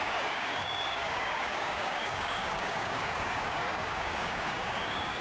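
An audience applauding steadily, with a few faint whistles, dying down a little near the end.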